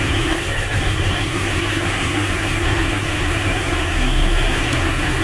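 Steady background hum and hiss with a faint constant tone, with no distinct events: the noise floor of the narrator's microphone and room during a pause in the narration.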